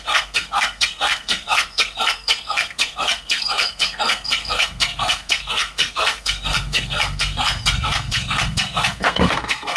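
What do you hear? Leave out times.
Small homemade steam engine running steadily.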